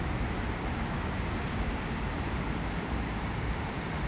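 Steady noise of city road traffic, a continuous low rumble with no distinct events.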